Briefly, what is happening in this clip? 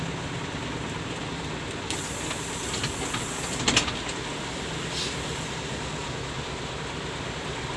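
Bus engine droning steadily with road noise while driving.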